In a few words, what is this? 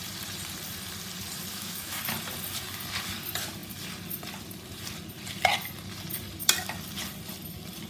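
stirring pan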